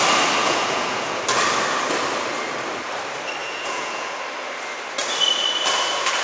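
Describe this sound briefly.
Badminton rally.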